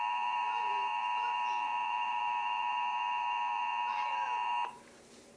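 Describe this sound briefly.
Emergency Alert System attention signal, the two-tone alert (about 853 and 960 Hz together) that precedes a warning, played through a TV speaker.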